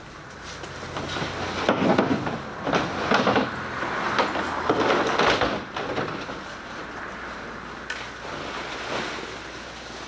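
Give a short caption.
Irregular knocks, clunks and rattles of gear being handled and set down: chainsaws and plastic fuel cans loaded onto a pickup truck's tailgate and bed.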